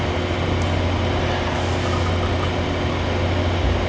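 Steady low hum with a faint, even hiss: background room tone.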